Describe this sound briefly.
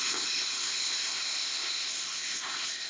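Angle grinder running under load, its disc grinding down the fresh weld on the steel car frame around a welded-in nut, a steady loud hiss with the motor's pitch wavering slightly as it is pressed into the metal.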